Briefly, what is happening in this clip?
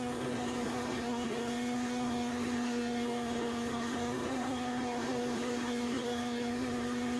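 Commercial stand-on mower engine running steadily while mowing grass, a constant drone that holds one pitch throughout.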